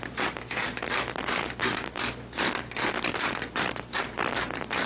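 Hand-twisted pepper mill grinding peppercorns, a steady run of gritty crunching strokes, several a second.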